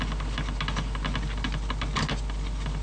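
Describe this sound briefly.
A screwdriver driving a small screw into the plastic frame of a CD player mechanism, making a run of light, irregular clicks and ticks with some handling of the parts.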